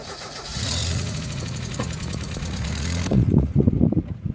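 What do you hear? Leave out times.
1992 Mazda MX-5 Miata's 1.6-litre four-cylinder engine starting up and running steadily.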